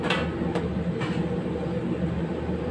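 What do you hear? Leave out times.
Steady low roar of a commercial gas kitchen range, with a metal ladle clinking against a steel wok a few times as chicken curry is stirred.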